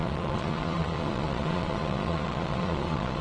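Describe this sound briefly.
Steady cockpit noise of a private jet climbing after takeoff: an even rush of airflow and engine noise with a low steady hum underneath.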